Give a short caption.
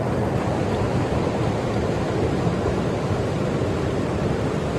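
A river rushing over rocks.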